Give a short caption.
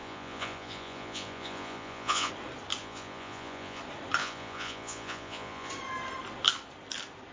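Close-up chewing and crunching of raw vegetables and rice noodles, with scattered sharp crunches and clicks over a steady background hiss.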